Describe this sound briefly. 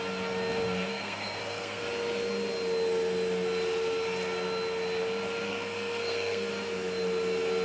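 Bissell Helix upright vacuum cleaner running on carpet, its motor giving a steady whine.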